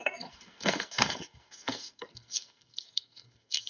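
Handling sounds of kitchen measuring utensils: a few short, irregular rustles and light clinks as a metal measuring cup is set down and a ring of plastic measuring spoons is picked up on a paper-covered table.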